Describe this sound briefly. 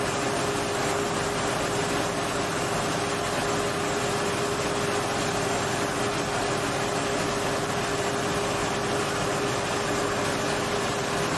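Claas Lexion 750 combine harvester running steadily while unloading grain through its auger spout into a trailer. The engine and auger make a constant drone with a steady hum, over the hiss of grain pouring.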